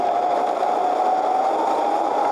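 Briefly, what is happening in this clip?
Electric motor and propeller of an Easyglider Pro RC glider whining in flight, picked up by the camera on board. Its pitch wavers slowly up and down over a steady rush.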